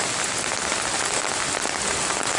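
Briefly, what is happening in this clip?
Steady rain falling on rocks and wet ground, with many individual drops ticking close by.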